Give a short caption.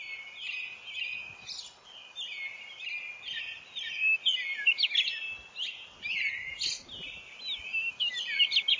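A dense chorus of small birds chirping and twittering without pause, short high calls overlapping one another.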